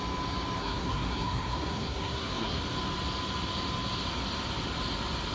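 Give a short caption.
Steady running noise of a CNC cylindrical grinder's hydraulic unit.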